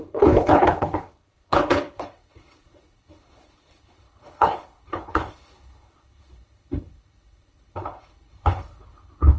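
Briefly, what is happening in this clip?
Plastic food container and pieces of fresh ginger being handled on a kitchen counter.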